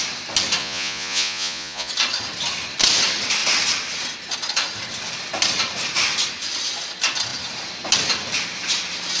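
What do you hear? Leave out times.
Automatic welded wire mesh machine running.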